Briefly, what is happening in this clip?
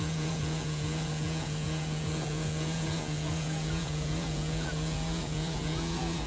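An engine running steadily at one constant speed, a continuous even drone that holds the same pitch throughout.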